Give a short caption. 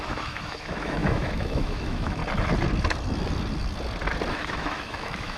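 Mountain bike riding down a dirt singletrack: tyres rolling and crackling over dirt and stones, with the bike rattling over the bumps and wind on the helmet camera's microphone.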